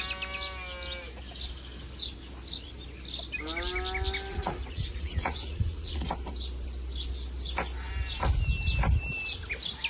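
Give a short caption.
Kitchen knife slicing an onion on a wooden cutting board, the blade tapping sharply on the board over and over.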